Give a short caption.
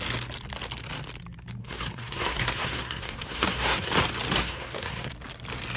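Clear plastic bags of small toys crinkling as they are gripped and squeezed.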